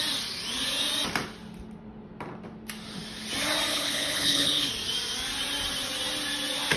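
Small quadcopter drone's propellers and motors whining, the pitch rising and falling as the throttle changes. The sound drops out for about a second and a half around a second in, then picks up again.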